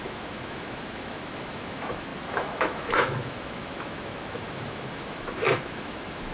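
A few short knocks and clunks from handling a sliding miter saw and pieces of wood between cuts, the loudest about three seconds in, with no saw motor running.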